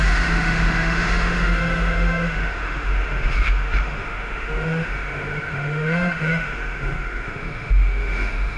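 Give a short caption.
Arctic Cat M8 snowmobile's two-stroke engine heard from the rider's seat, revving up and down again and again with the throttle while riding through deep powder.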